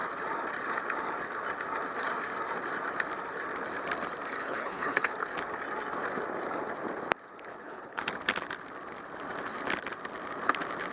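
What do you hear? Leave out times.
Steady rushing noise of a bicycle riding on a wet road: tyre hiss and wind on the bike-mounted camera, with scattered clicks and rattles from the bike.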